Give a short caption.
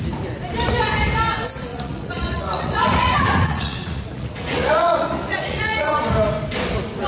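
A basketball bouncing on a hardwood gym floor again and again as players dribble, with indistinct players' calls and voices echoing in a large hall.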